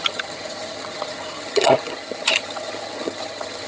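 Sharp metallic clicks from a 9mm pistol being handled: a few light clicks at the start, then one loud clack a little under two seconds in and a smaller one about half a second later.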